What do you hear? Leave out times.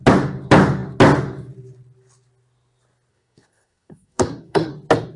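Rubber mallet tapping a knockdown cabinet's side panel down into the face frame's dovetail groove, which is fitted with a rubber spline.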